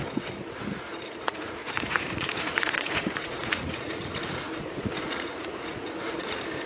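Bicycle rolling along a tarmac lane: steady tyre and hub hum with scattered clicks and rattles, a denser run of them about one and a half to two and a half seconds in.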